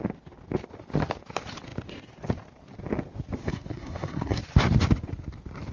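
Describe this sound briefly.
Irregular shuffling and soft knocks of people moving about.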